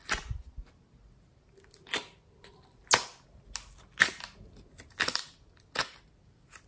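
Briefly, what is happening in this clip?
Sticky slime and clay squeezed and pulled apart by hand, giving irregular sharp pops and crackles, some in quick runs.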